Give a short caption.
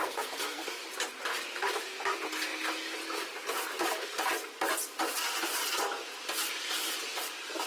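Long-handled tools scraping and scrubbing the old wooden floor of a stripped school bus to lift ground-in dirt.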